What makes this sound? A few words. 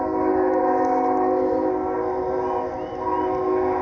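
train horn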